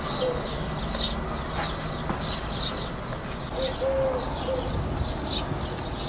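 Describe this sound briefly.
Small birds chirping in quick short calls throughout.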